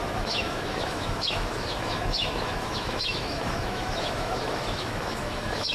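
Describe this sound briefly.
Bird chirping.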